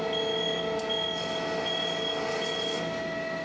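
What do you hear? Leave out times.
Refrigerated compressed-air dryer running with its refrigeration compressor on and condenser fan off, pulling the evaporator down to about 3 °C: a steady machine hum and whine, one tone slowly rising in pitch.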